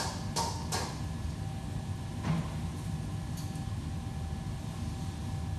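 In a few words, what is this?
kitchen noise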